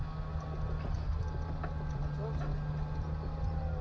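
E-Z-GO golf cart driving up on a paved cart path: a steady motor hum over a low rumble, the hum's pitch sinking a little near the end as the cart slows to a stop.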